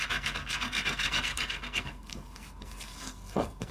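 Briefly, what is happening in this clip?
Scratching the coating off a $50 scratch-off lottery ticket.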